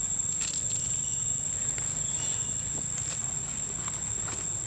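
Steady high-pitched insect drone over a low rumble, with a few short clicks, the sharpest one just before the end.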